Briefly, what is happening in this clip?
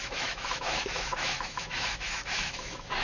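Kitchen scouring pad scrubbing a wet slate clock case in repeated back-and-forth strokes, with short pauses between bursts of scrubbing.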